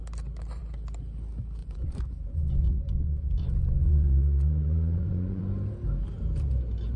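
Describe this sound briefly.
Mazda RX-8's two-rotor Renesis rotary engine idling with a steady low drone, with scattered light clicks, heard from inside the cabin.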